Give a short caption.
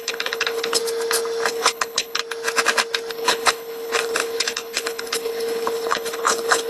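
Kitchen knife dicing an onion on a plastic cutting board.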